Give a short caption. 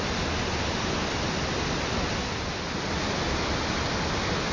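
Whitewater rapid pouring over boulders and a ledge drop.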